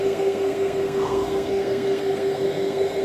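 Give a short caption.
Steady drone of a water pump's motor running, a constant hum.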